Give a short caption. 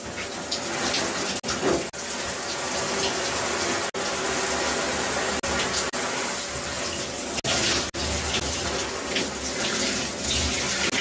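Running water: a steady spray with splashing.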